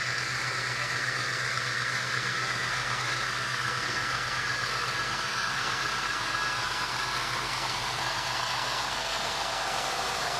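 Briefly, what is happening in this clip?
1957 Krupp V 10 diesel locomotive running with a train as it approaches: a steady engine drone that grows gradually louder.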